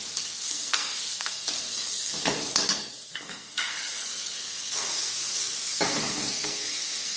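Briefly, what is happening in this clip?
Cubed beef ribeye searing in butter in a hot wok-style frying pan: a steady sizzle, broken by a number of short clatters of the pan and two brief drops in the sizzle as the meat is tossed.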